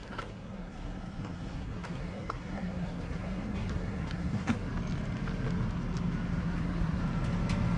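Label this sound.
combine harvester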